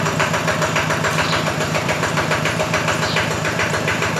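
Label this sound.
engine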